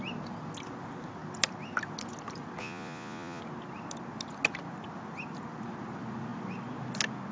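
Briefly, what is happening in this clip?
Water sloshing and swishing in a plastic gold pan as it is swirled, with a few sharp clicks.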